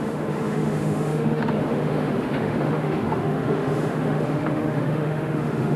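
Background of an old television broadcast: a steady low hum over a noisy hiss, with scattered faint clicks.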